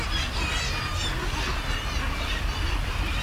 East Riding of Yorkshire, UK - Guillemots ... mostly ...
Guillemots ... mostly ... guillemots calling on the ledges of RSPB Bempton Cliffs ... bird calls from gannet ... kittiwake ... razorbill ... lavalier mics on a T bar fastened to a fishing landing net pole ... some windblast and background noise ...
24 May, ~06:00